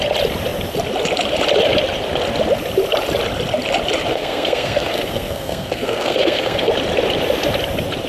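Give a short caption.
Small waves lapping and splashing against shore rocks, faint.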